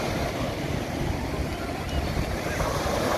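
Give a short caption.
Ocean surf breaking and washing up a sandy beach, a continuous rushing wash that swells and eases, with wind buffeting the microphone.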